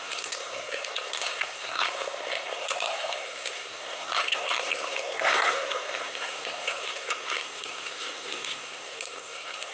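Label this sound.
chewing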